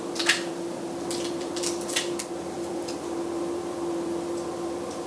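Boiled lobster tail shell crackling and snapping in a few short clicks as it is peeled apart by hand, over a steady low hum. The clicks fall in the first half; after that only the hum remains.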